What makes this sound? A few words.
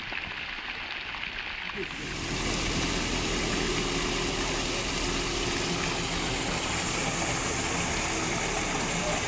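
flowing water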